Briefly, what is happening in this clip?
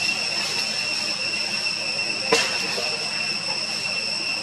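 Steady high-pitched insect drone holding one pitch, over a faint hiss. A few faint snaps or clicks come through it.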